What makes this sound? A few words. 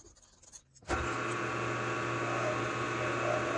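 milling machine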